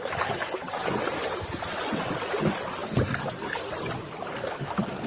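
Shallow seawater sloshing and splashing around a small boat's hull as people wade beside it, with a few short, irregular splashes.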